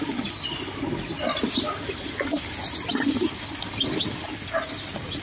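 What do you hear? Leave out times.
Dairy cows munching and pulling at hay and straw, with irregular crunching and rustling strokes, some loud and close. Small birds chirp repeatedly throughout.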